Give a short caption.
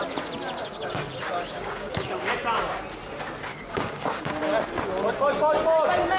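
A nohejbal (football tennis) ball being kicked and bouncing on a clay court in a rally, heard as short sharp impacts.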